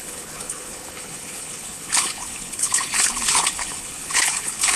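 Water splashing and sloshing in a plastic basin holding caught fish, in several short irregular splashes starting about two seconds in.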